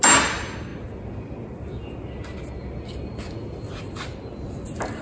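A single sudden hissing burst about a quarter second in, fading within half a second. It is followed by a few faint clicks and taps of hands working grease into the tractor's lift-link joint.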